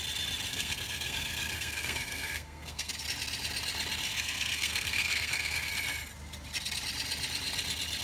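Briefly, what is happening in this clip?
A wood lathe spins a log while a hand-held turning tool cuts deep grooves into it: a continuous rasping cut with a whine that falls in pitch through each cut.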